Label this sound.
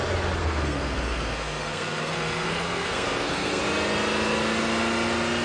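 car engine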